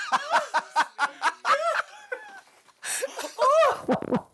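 Laughter, a quick run of short ha-ha bursts lasting about two seconds. After a short pause, a loud, high voiced squeal rises and falls near the end.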